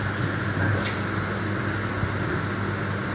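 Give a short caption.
Electric hair clipper buzzing steadily as it is worked over a comb, cutting hair at the nape.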